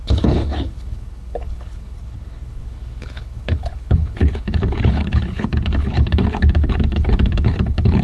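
A mixer paddle stirred by hand in a plastic measuring jug of liquid fertilizer. It knocks against the jug a few times early on, then clicks and knocks rapidly and irregularly from about three and a half seconds in.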